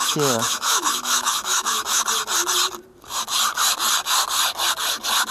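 Sandpaper held in the hand rubbing back and forth on paper-faced Dollar Tree foam in quick, even strokes, several a second, tapering a foam wing's trailing edge. There is a short break a little past halfway.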